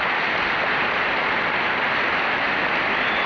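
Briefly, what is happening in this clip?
Large audience applauding, a steady dense clapping held at full strength.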